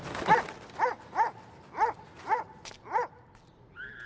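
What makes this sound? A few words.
animal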